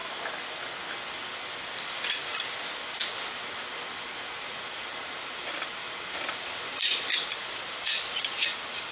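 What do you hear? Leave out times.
A bent aluminum part and a metal protractor being handled.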